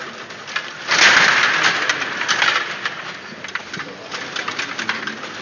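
STIGA table hockey game in play: the metal rods and plastic figures click and rattle as they are spun and pushed, with the puck knocking about. A louder clatter comes about a second in.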